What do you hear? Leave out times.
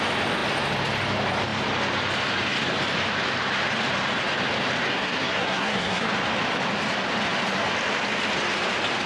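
Freight cars of a long mixed freight train rolling past, a steady loud noise of steel wheels on rail.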